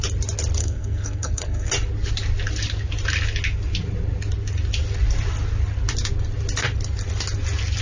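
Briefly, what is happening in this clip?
Plastic piping bag being squeezed, crinkling and giving small sticky clicks as yellow slime is piped out in lines onto a layer of white slime.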